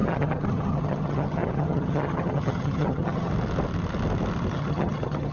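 Wind buffeting the microphone of a vehicle moving along a road, a steady low rumble with the vehicle's engine and road noise underneath.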